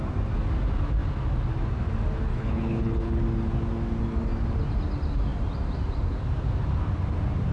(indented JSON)
{
  "title": "heiligenhaus, am alten steinbruch",
  "date": "2008-07-02 22:43:00",
  "description": "flughimmel und vogelstimmen im talecho des alten steinbruchs, morgens - dazu das lärmen von zweitaktern und einem ferngesteuerten modellflugzeug\nproject: :resonanzen - neanderland - soundmap nrw: social ambiences/ listen to the people - in & outdoor nearfield recordings, listen to the people",
  "latitude": "51.31",
  "longitude": "6.95",
  "altitude": "120",
  "timezone": "Europe/Berlin"
}